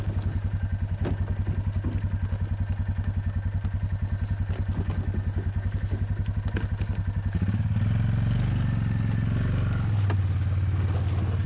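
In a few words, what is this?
vehicle engine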